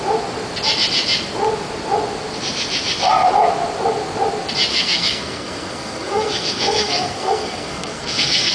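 Dogs barking on and off in short clusters of barks. Between them, a higher rasping call comes in half-second bursts about every two seconds.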